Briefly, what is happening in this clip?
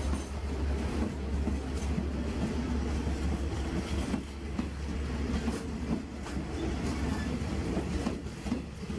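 State Railway of Thailand passenger coaches rolling past at close range, wheels clattering over the rail joints in a steady run of clicks.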